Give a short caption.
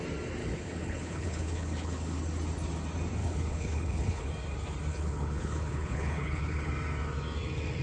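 Tractor engine running steadily as it tows an air seeder and tine seeding bar.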